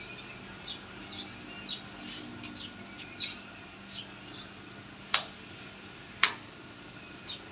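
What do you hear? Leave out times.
A gosling peeping in short, high chirps scattered throughout.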